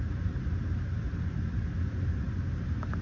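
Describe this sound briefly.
Steady low rumble of background noise.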